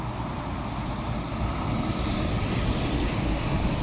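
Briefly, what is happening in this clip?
Heavy diesel dump trucks loaded with snow driving past one after another, engines running with steady road and tyre noise.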